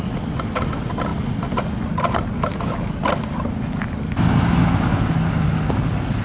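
Footsteps crunching irregularly over sandy, gravelly ground, over a steady low rumble of wind on the microphone that gets louder from about four and a half seconds in.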